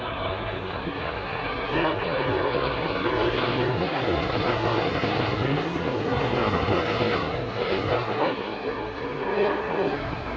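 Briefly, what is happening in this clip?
Boeing 777-300ER's twin GE90 turbofans on landing approach, a loud jet rumble with a fan whine that slides down in pitch as the airliner passes.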